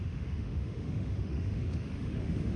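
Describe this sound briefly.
Wind buffeting the microphone, a rumbling, uneven noise, with surf breaking in the background.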